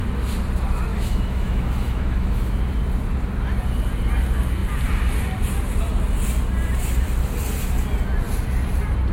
in the park, Traffic Sound, Aircraft flying through, Jogging game, Binaural recordings, ( Keep the volume slightly larger opening )Zoom H4n+ Soundman OKM II
15 February 2014, 15:30